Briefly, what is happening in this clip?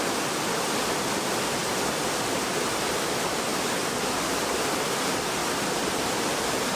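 Shallow mountain river rushing over boulders and small cascades: a steady, even roar of water.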